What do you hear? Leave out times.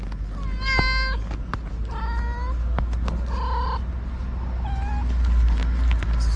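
Hungry street kittens meowing for food.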